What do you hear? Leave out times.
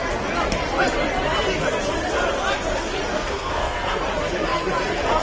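Indistinct chatter of several voices, players and spectators talking and calling over the steady background noise of a sparsely attended soccer stadium.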